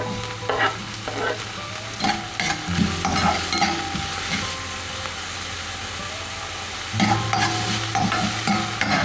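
Onion, garlic and tomato sizzling in oil in a stainless steel frying pan, with a spatula scraping and clicking against the pan in spells as the mix is stirred, and a quieter stretch of plain sizzling in the middle.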